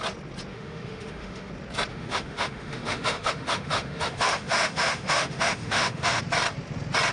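Manual chain hoist being worked by hand with a diesel engine hanging from it: a rhythmic rasping clatter of chain running through the block, about four strokes a second, starting about one and a half seconds in.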